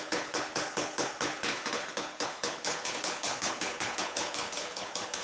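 Rapid, evenly paced hammer blows, about seven or eight a second, from a pick hammer striking the back of a sheet-metal car fender against a dolly held on the front; each blow makes the panel ring briefly. This is hammer-on-dolly straightening to bring a high front edge and low spots back into line.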